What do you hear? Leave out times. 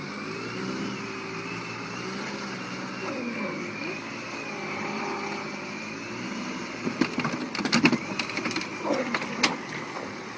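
Car engines running and revving under load as a car stuck deep in mud is dragged out by another car, the pitch rising and falling with the throttle.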